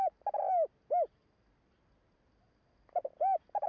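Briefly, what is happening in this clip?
Spotted dove cooing.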